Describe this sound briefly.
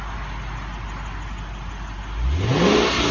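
The 2016 Lexus GS F's 5.0-litre V8, heard at the quad exhaust tips, idling steadily and revved in short blips.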